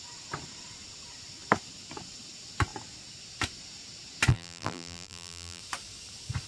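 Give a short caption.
Machete chopping sugar cane stalks.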